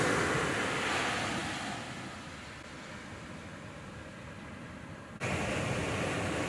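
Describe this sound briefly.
Ocean surf breaking on a sandy beach.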